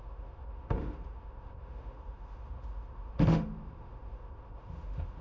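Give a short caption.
Three dull thumps on a tabletop, the third the loudest.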